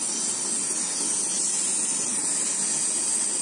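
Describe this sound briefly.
Paper tape being peeled off its roll and wrapped around a motor casing: a long, high hissing rasp.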